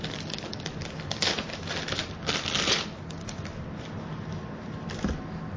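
A GoPro chest-mount harness being handled: irregular rustling of its straps and clicks of its plastic fittings, with the longest rustle about two and a half seconds in.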